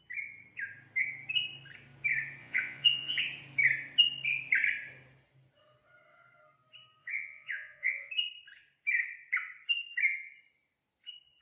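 Yellow-vented bulbul (trucukan) singing in two rapid runs of short, loud, downward-slurred notes, about two to three a second, with a pause between the runs and a couple of last notes near the end. A faint low hum sits under the first run.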